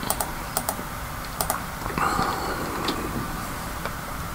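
A few faint, irregular clicks of a computer keyboard and mouse, with a slightly sharper click near the end, over near-silent room tone.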